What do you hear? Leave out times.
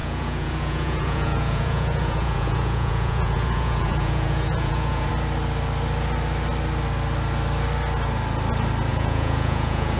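High-pressure drain jetter's engine running steadily, driving the jetting hose.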